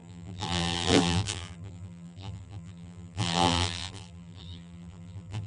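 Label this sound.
power tool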